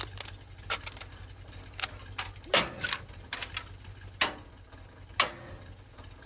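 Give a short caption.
A Chevrolet Blazer's engine idling steadily under irregular sharp metal clanks and scrapes from a steel rock bar prying against the rusted fender and frame of a wrecked truck. The truck is hung up on that frame.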